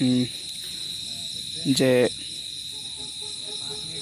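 Crickets chirring in a steady, unbroken high-pitched trill.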